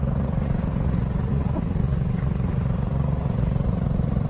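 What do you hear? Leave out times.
Small engine running steadily at one constant speed, the engine of a pump draining a fish pond.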